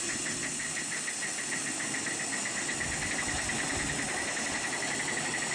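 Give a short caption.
Steady steam hiss from a coal-fired 5-inch gauge GWR 61XX live steam locomotive standing in steam.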